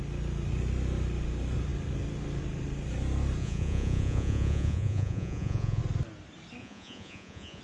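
Motorcycle engine running steadily while riding along a rough dirt lane. About six seconds in it cuts off abruptly to a much quieter outdoor background with a few faint chirps.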